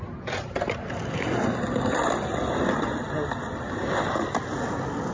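Skateboard wheels rolling on concrete, with a few sharp clacks of the board, the loudest about one and a half seconds in.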